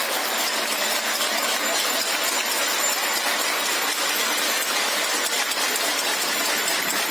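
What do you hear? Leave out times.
Many people across neighbouring balconies and rooftops clapping and beating steel plates and pots with spoons and sticks, a continuous clattering, clinking din that holds steady. It is the Janta curfew's collective clapping salute for essential workers.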